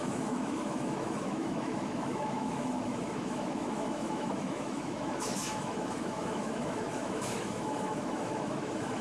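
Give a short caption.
Running noise inside the cab of a DB class 143 electric locomotive at speed: a steady rumble from the wheels on the track with a faint steady hum.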